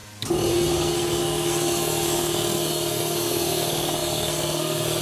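Van-mounted Mobile Air electric air compressor switched on, starting abruptly about half a second in and then running with a steady hum.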